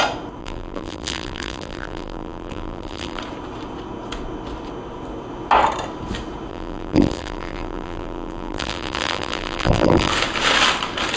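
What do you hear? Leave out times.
A few separate knocks and scrapes of a kitchen knife and metal bowl as diced raw salmon is pushed off waxed paper into the bowl.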